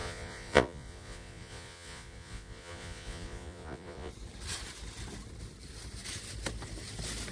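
Wind buffeting the microphone over a small wooden boat on a flowing river, with water moving against the hull and a single sharp knock about half a second in.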